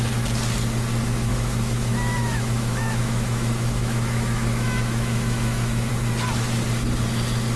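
A steady low hum, with faint, brief whistling tones and glides over it from quietly playing movie audio, and a single click about two-thirds of the way through.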